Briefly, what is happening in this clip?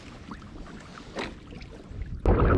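A short burst of wind on the microphone, cut off to a quieter stretch with scattered faint ticks.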